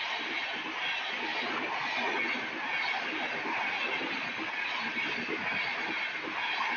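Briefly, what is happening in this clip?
An express passenger train passes close at full speed.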